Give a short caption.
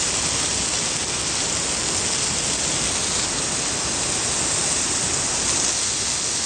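Pieces of beef sizzling on a ribbed grill plate, a steady hiss.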